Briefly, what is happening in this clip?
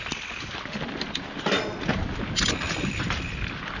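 Mountain bike rolling fast over rough trail.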